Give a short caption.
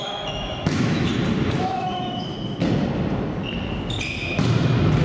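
Indoor volleyball rallies in a reverberant sports hall: the ball being struck, with repeated sharp hits, sneakers squeaking on the court floor and players calling out.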